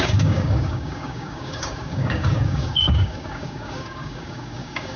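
Spoon and cooking pot being handled: scraping and light knocks, with one sharp metallic clink about three seconds in.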